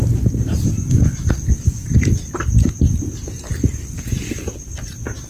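Close-up eating by hand: chewing and wet mouth sounds with irregular soft clicks and knocks, as puri dipped in chickpea curry is eaten. The sounds are louder in the first half and thin out toward the end.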